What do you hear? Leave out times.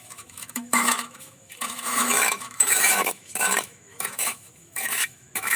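Steel mason's trowel scraping and clinking against mortar, bricks and the concrete floor in repeated short, irregular strokes, cutting away and gathering up leftover cement mortar from a newly laid brick wall.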